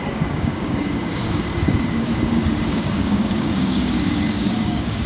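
Class 317 electric multiple unit drawing to a stop beside the platform: a steady rumble and low hum with a faint squeal, and a hiss of air that starts suddenly about a second in and carries on.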